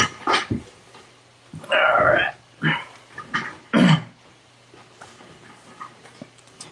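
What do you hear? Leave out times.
Scattered handling clicks and knocks.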